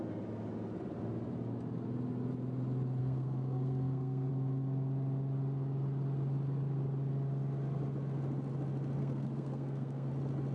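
Helicopter engine and rotor running, heard from inside the cabin while it sits on the ground: a loud, steady drone whose pitch rises about one and a half seconds in, then holds.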